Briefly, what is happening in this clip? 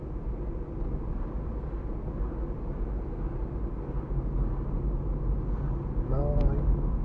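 Steady low rumble of a car's engine and tyres heard from inside the cabin while driving.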